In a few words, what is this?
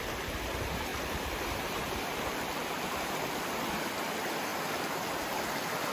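stream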